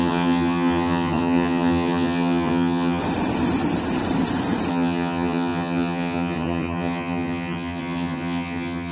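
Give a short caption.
Iseki combine harvester running steadily as it cuts and threshes rice, its diesel engine and machinery making one continuous sound that slowly gets quieter as the machine moves away.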